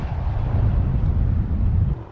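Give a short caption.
Wind rumbling on a helmet-mounted camera on a paramotor.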